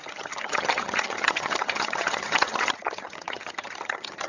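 Audience applauding, the clapping thinning out after about three seconds.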